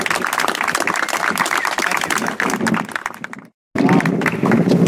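Audience applauding with dense, irregular clapping for about four seconds, then cut off abruptly; a low, steady rumbling noise follows.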